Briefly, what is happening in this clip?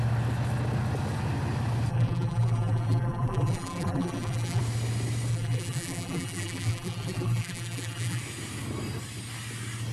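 Ore cars rolling past on steel rails: a steady rumble of wheels with a rhythmic low clack and a thin high wheel squeal.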